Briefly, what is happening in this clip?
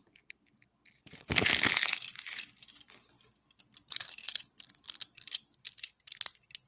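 Kinder Surprise toy wrapper being torn and peeled open by hand, crinkling in short repeated bursts with pauses between.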